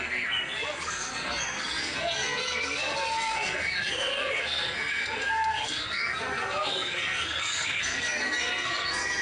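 Contest chorus of caged white-rumped shamas (murai batu) singing at once: many overlapping whistles, chirps and trills. A long steady high whistle comes in near the end.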